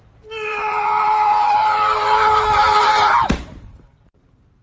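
A person screaming loudly in one long, steady scream lasting about three seconds that cuts off abruptly.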